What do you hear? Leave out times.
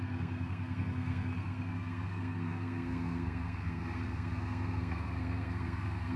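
Two John Deere tractors running steadily under load, with a Papec one-row forage chopper cutting standing corn and blowing the chopped corn up its spout into a feed wagon.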